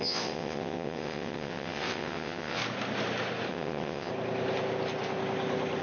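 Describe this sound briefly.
John Deere 2520's three-cylinder diesel idling steadily shortly after a cold start.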